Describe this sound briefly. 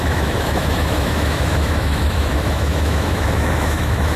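Water rushing and splashing along the hull of a moving boat, with wind buffeting the microphone.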